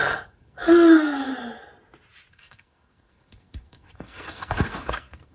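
A woman takes a deep breath in and lets it out with an audible sigh that falls in pitch, demonstrating a calming deep breath. A few faint rustles and soft bumps follow near the end.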